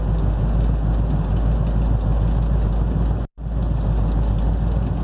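1978 GMC Suburban's V8 idling steadily, heard from inside the cab, with a momentary dropout to silence a little after halfway.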